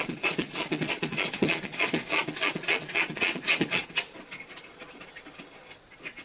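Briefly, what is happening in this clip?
Hand screwdriver turning a screw in a self-drilling drywall toggle anchor.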